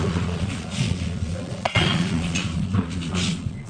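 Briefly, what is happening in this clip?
Forge shop machinery noise around an open-die forging hammer and manipulator.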